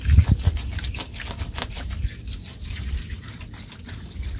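White vinegar pouring from a plastic gallon jug into a plastic tub, with irregular splashing and crackling of the handled plastic, over a low wind rumble on the microphone.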